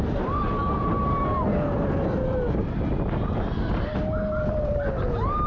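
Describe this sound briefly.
Roller coaster ride in motion on an Intamin hydraulic launch coaster: loud, steady wind noise on the microphone over the train's running. Riders let out long screams again and again.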